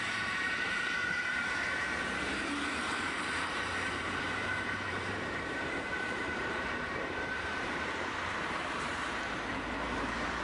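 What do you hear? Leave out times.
Dutch ambulance on an urgent run sounding its two-tone siren as it drives past, with road and engine noise underneath.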